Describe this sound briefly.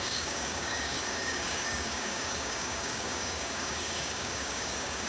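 Outdoor woodland ambience: a steady hiss and low rumble with a faint, steady high insect drone and a few faint short chirps.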